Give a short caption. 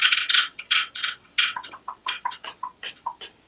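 Wooden pecking-chickens toy clattering, the little wooden hens tapping the paddle in a fast run of clicks.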